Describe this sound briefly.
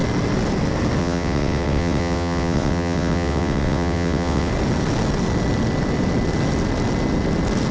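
Motorcycle at high speed on the highway, its engine drone buried in heavy wind rush on the microphone, steady throughout.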